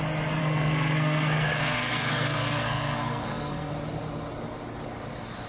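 RC powerboat running flat out across the water: a steady motor whine with a hiss over it, getting louder until about one and a half seconds in, then fading as the boat runs away.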